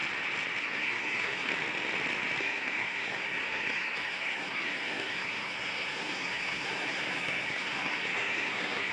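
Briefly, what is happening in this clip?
Gas-powered racing go-kart running flat out, its engine heard from the onboard camera together with steady rushing wind and road noise.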